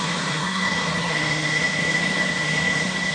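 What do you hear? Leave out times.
The 19 hp Generac overhead-valve engine of a 10,000-watt generator running steadily at its governed speed. It is fed from a temporary gravity fuel line and is running again after its carburettor was cleaned.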